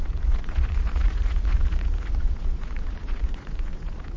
path of seasons, Piramida, Maribor - dry leaves, umbrella, soft rain, wind
Maribor, Slovenia